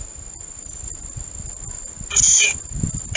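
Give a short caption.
Spirit box sweeping radio stations: three short bursts of radio static and clipped sound fragments.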